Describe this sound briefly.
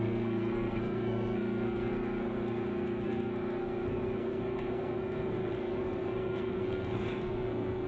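Goggomobil's air-cooled two-stroke twin engine running steadily at cruising speed, heard from inside the small car's cabin.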